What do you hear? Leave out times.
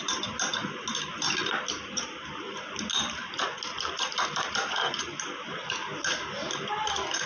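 A metal fork whisking cornflour and water into a batter in a glass bowl, clicking and scraping against the bowl in quick, irregular taps.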